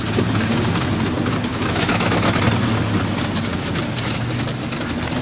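A vehicle engine runs with a steady low hum under a dense, clattering noise.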